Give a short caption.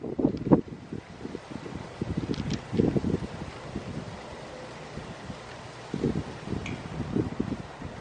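A slingshot bow shooting arrows.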